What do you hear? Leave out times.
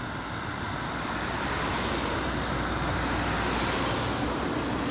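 Passenger train approaching slowly with its cab car leading: a steady rumble and hiss of wheels and running gear that swells a little as it nears.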